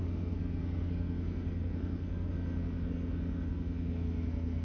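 2005 Ford GT's supercharged 5.4-litre V8 idling steadily just after a cold start, heard from inside the cabin.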